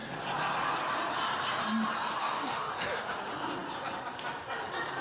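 Congregation laughing together at the punchline of a joke, the laughter coming in all at once and slowly dying away.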